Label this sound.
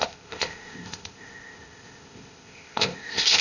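impact driver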